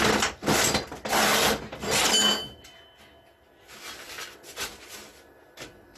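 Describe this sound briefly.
Electric angle grinder running steadily with a high whine.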